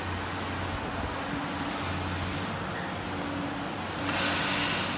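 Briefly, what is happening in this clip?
Diesel engines of tracked excavators, a Volvo and a Cat, running steadily with a low hum.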